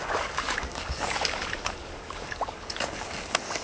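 Legs wading through shallow pond water and mud, sloshing steadily, with scattered small clicks and crackles.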